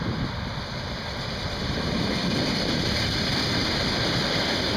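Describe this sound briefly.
Electric commuter train running past along the platform: a steady loud rumble of wheels on the rails and rushing air.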